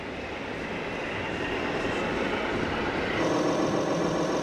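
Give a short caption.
Diesel-truck engine sounds from 1:8 scale RC model trucks, running steadily over crowd chatter.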